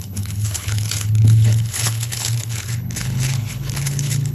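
Plastic film on a diamond painting canvas crinkling and rustling as hands smooth and straighten it on a cloth-covered table, over a low steady hum.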